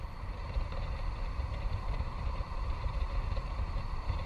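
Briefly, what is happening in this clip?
Motorcycle engine running steadily while riding, with a heavy, flickering wind rumble on the microphone.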